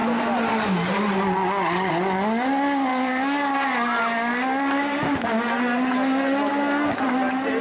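Peugeot 306 Maxi rally car's naturally aspirated four-cylinder engine revving hard through a hairpin: the pitch dips about a second in, then climbs again and holds high, with tyres squealing as the car slides.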